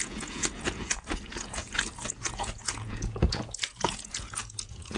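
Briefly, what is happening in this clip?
Close-miked chewing of a mouthful of yeolmu bibimbap (rice mixed with young radish kimchi, bean sprouts and cabbage), with many small wet crunches and mouth clicks.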